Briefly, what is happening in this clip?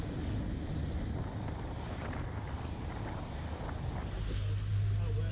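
Fishing boat running fast across open water: a steady low engine drone under the rush of the wake and wind buffeting the microphone.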